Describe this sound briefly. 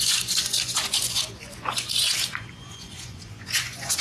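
Irregular crunching and crackling in several short spurts of quick clicks.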